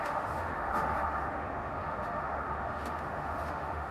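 Steady outdoor background noise, a low rumble under an even hiss, with a few faint short clicks.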